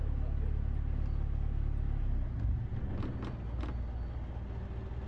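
Canal boat's engine running steadily, heard from inside the cabin, its low note shifting and easing slightly about halfway through. A few sharp knocks come just after the change.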